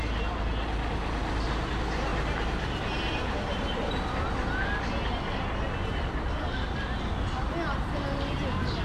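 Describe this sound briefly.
Road traffic.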